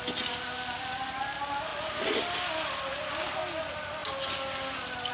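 Noodles and vegetables sizzling in a hot iron kadai while being stir-fried, with a few scrapes and knocks of a slotted metal spatula against the pan.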